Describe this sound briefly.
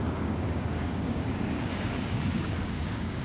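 Blizzard wind blowing across the microphone.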